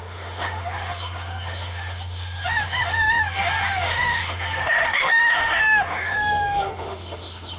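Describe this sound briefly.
Gamefowl roosters crowing again and again: six loud crows close by, with fainter crowing from other birds in between. A steady low hum runs underneath.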